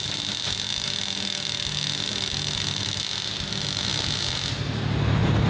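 MIG welding arc crackling steadily as a steel brace is stitch welded to the car body's sheet metal, stopping about four and a half seconds in.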